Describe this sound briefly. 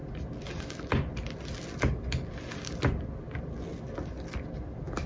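Paper being rubbed down by hand: a pasted endpaper smoothed flat with a cloth pad over waste paper, in irregular bouts of dry scraping with light taps and clicks between.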